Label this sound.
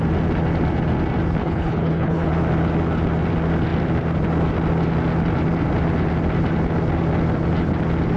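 boat motor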